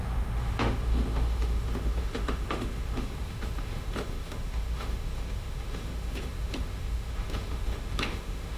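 Small irregular clicks and taps of a screwdriver working a terminal screw and wires being handled inside an electric heater's sheet-metal wiring box, over a faint steady low hum.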